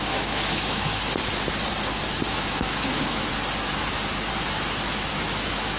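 Steady fine fizzing and crackling of aquarium air bubbles and water at the surface, with a few light clicks about one and a half and two and a half seconds in.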